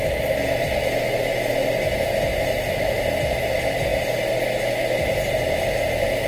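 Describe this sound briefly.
Steady hum and hiss of continuous background noise, even throughout, with a faint steady high tone and no distinct knocks or clicks.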